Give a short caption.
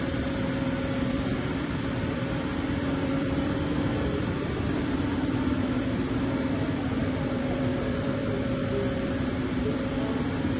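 Steady electrical and mechanical hum of a powered-up OMV MAV 420 CNC bed-type milling machine: a low drone with a fainter higher tone over an even hiss, slowly swelling and fading a little.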